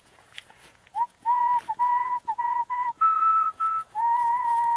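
A person whistling a short run of about eight notes, starting about a second in: several short notes on one pitch, two a little higher, then a longer held note at the end.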